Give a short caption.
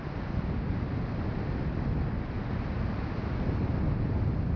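Wind rushing over the microphone.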